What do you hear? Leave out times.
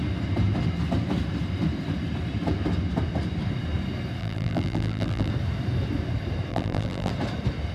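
Long container freight train rolling steadily past, its wagon wheels clattering over the rail joints in a continuous rumble, with faint steady high-pitched whines.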